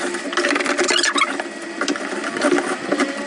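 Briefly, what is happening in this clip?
Cloth rubbing over a plastic drawer organizer, giving squeaky rubbing strokes, with light clicks and knocks from the plastic drawers and frame being handled.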